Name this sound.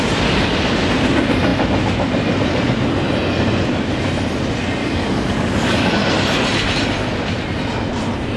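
freight train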